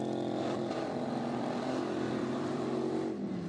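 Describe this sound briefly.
V8 demolition derby cars revving hard, their engine notes rising and falling again and again as they accelerate and reverse, with several sudden metal-crunching hits of car on car.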